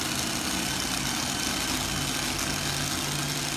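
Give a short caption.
Pulling truck's engine running at a steady low pitch.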